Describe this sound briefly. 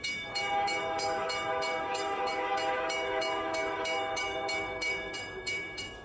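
Diesel locomotive's multi-note air horn sounding the grade-crossing signal: long, long, short, long.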